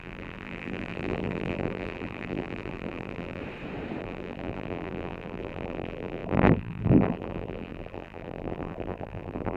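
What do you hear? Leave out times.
Wind rushing over the microphone of a camera on a moving bike, steady throughout.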